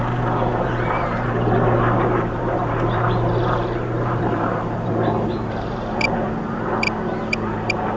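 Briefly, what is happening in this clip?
Micro RC helicopter's electric motor and three-blade rotor whirring on the landing pad and slowly dying away.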